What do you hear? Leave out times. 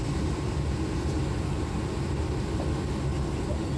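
Steady low diesel rumble of a passenger train standing at the platform with its engines idling.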